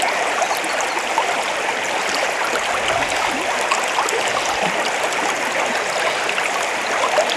*Recording technique: ORTF
*The Soundscape: Individual bird voice in right channel, occasional car hums above, textures, tones and forms in riverflow.
The Ilm is a 128.7 kilometers (80.0 mi) long river in Thuringia, Germany. It is a left tributary of the Saale, into which it flows in Großheringen near Bad Kösen.
Towns along the Ilm are Ilmenau, Stadtilm, Kranichfeld, Bad Berka, Weimar, Apolda and Bad Sulza.
In the valley of Ilm river runs the federal motorway 87 from Ilmenau to Leipzig and two railways: the Thuringian Railway between Großheringen and Weimar and the Weimar–Kranichfeld railway. Part of the Nuremberg–Erfurt high-speed railway also runs through the upper part of the valley near Ilmenau.
*Recording and monitoring gear: Zoom F4 Field Recorder, RODE M5 MP, AKG K 240 MkII, Beyerdynamic DT 1990 PRO.